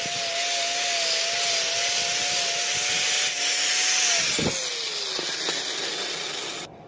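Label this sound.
power tools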